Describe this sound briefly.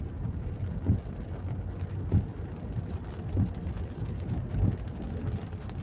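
Heavy rain drumming on a car's roof and windshield, heard from inside the cabin while driving on a wet road: a steady hiss with many irregular dull drop hits.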